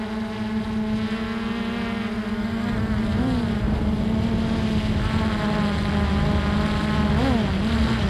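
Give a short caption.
Small multirotor drone's electric motors and propellers whining steadily, the pitch wobbling briefly now and then as it manoeuvres.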